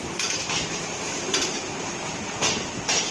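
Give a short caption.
Paver brick machine production line running.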